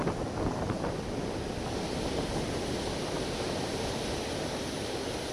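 Wind buffeting a small camera microphone over ocean surf washing against the rocks. The hiss of the surf grows about one and a half seconds in.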